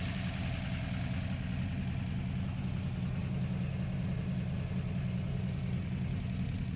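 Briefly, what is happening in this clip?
High-compression, solid-cam 351 Cleveland V8 in a Ford XE sedan idling steadily through its full-length exhaust.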